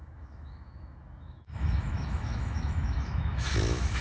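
Steady low rumble of distant motorway traffic. About two seconds in it grows louder and a bird starts chirping, high short notes evenly spaced, with a brief rush of hiss near the end.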